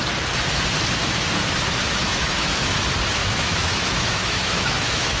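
Steady, even background noise with no tone in it, from a low rumble up to a high hiss; no horn is sounding.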